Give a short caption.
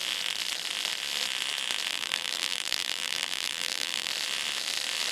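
MIG welding arc from an Eastwood MIG 250 running .025 wire with 75/25 argon-CO2 shielding gas at about 18 volts, sounding as a steady, even crackle throughout a vertical-up weave weld on steel.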